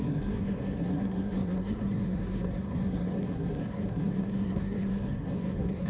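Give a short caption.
Turbocharged Honda K20 four-cylinder in an Acura NSX running on a chassis dyno, loud and holding steady revs.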